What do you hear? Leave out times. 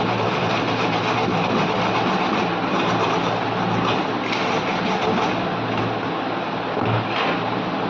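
Tweezers scraping and rubbing carbon deposits off the button contacts of a washing machine control board.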